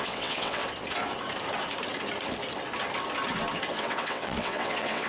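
Ginkgo nut sorting machine running: a steady rattle of turning steel rollers, with many irregular sharp clicks as the hard-shelled nuts tumble along and drop through the chutes. A couple of low thuds come about three and four seconds in.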